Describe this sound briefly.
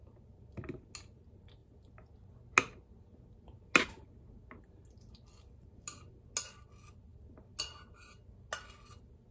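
Kitchen sounds in a run of short cuts: mixed nuts crunched and handled in a plastic container, with scattered clicks.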